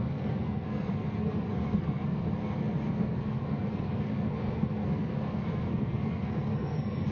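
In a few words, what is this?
bus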